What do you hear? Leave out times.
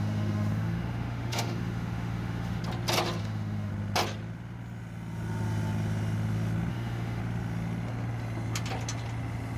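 Takeuchi TB235CR mini excavator's diesel engine running steadily while the hydraulics work the boom, arm and bucket. The engine note shifts a little in pitch as the load changes.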